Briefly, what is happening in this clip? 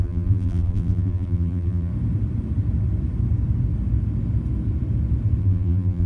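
Airliner cabin noise during descent: a steady, loud low rumble of engines and airflow, unchanging throughout.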